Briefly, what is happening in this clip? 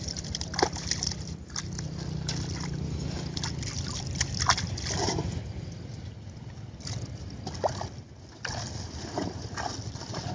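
Shallow water sloshing and splashing around a person wading and groping through water hyacinth, with scattered small clicks and knocks.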